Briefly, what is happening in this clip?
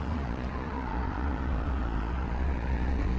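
Jet airliner passing low overhead.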